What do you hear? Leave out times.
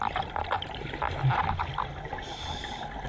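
Underwater sound on a scuba dive.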